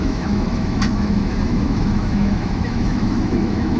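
Cabin noise of a Boeing 777-300ER taxiing: a steady low rumble from its GE90 engines and rolling gear, with a single sharp click about a second in.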